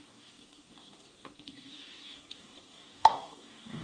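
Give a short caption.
Handling of a plastic bottle of eye makeup remover and a cotton pad.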